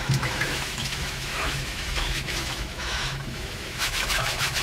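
Water running and splashing in a dog-grooming tub as a small dog is bathed, with a low steady hum underneath and some brief splashing patter near the end.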